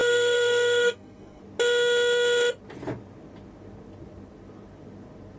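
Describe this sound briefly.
A loud warning signal in the cab of an X31 Öresundståg electric train: two long blasts of one steady tone.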